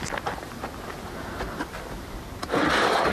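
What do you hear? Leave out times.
Stones and a plastic recovery traction board being shifted by hand on soft ground under a van's front wheel.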